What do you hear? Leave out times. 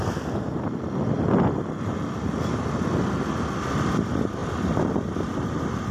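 Wind rushing and buffeting over the microphone on a moving motor scooter, with the scooter's engine running underneath.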